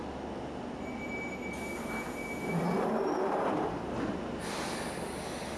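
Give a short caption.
London Underground Jubilee line 1996-stock train at the platform.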